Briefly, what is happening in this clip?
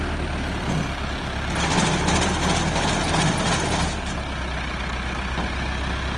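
Massey Ferguson 385 tractor's diesel engine running steadily while it drives a front-mounted reaper cutting standing wheat.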